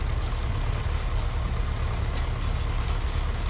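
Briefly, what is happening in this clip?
1965 Allis-Chalmers ED40's 2.3-litre four-cylinder diesel engine running steadily under load as the tractor pulls a two-furrow trailed plough.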